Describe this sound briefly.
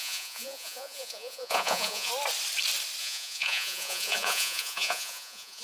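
Dry leaves, twigs and cut branches crackling and crunching underfoot and in hand, in irregular bursts of snaps and rustles.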